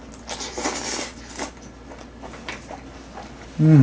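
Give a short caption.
Someone eating with chopsticks.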